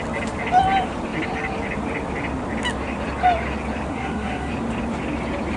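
A flock of whooper swans calling: two loud, short honking calls, one about half a second in and one past the middle, over a steady background of many softer calls from the flock.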